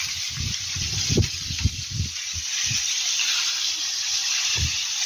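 Wind blowing across a phone microphone: a steady hiss with irregular low buffeting thumps.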